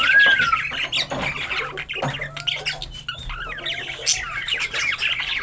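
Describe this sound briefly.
A flock of budgerigars chattering and warbling without a break.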